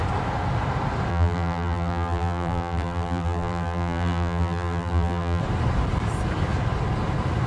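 Steady road noise inside a moving car on the highway: a low rumble of tyres and engine.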